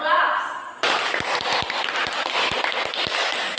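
Applause from a class of students starts suddenly about half a second in and keeps going, a dense patter with louder single hand claps standing out close to the microphone.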